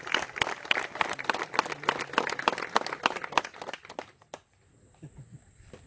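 Crowd of spectators clapping, the applause dying away about four seconds in.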